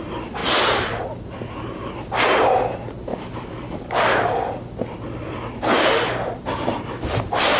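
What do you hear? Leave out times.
A man breathing hard while doing push-ups.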